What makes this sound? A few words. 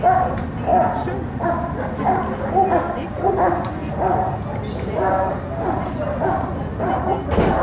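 dog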